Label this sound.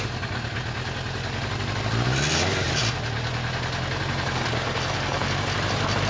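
buggy engine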